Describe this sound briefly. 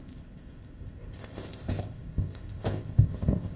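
A cardboard shipping box being cut open with scissors and its flaps handled.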